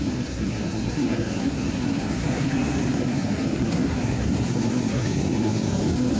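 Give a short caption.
Ocean surf breaking and washing up the beach, with wind buffeting the microphone.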